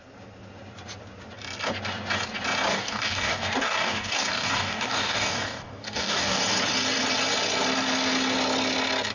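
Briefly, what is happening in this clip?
A hand-held chisel cutting into a rough log blank spinning on a wood lathe, making a harsh scraping rasp.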